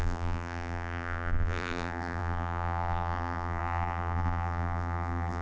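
Outdoor wind noise on the microphone: a steady low rumble with an even hiss. One short sharper sound comes about one and a half seconds in.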